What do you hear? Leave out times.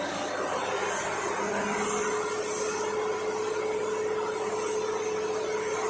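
Borewell drilling rig running steadily.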